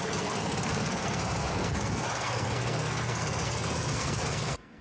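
A small engine or motor running steadily and loudly, then cutting off suddenly near the end.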